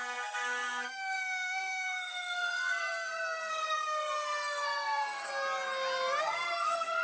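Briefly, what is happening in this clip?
Several fire engine and ambulance sirens wailing at once, their pitches sweeping up and down out of step with each other.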